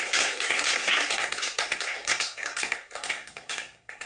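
Small audience applauding, the clapping thinning out and dying away near the end.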